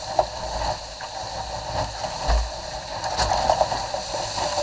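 Water rushing and splashing along the hull of a Cherub sailing skiff moving fast through chop, with dull knocks now and then as it meets the waves.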